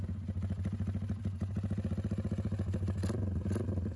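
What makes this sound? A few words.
motorcycle exhaust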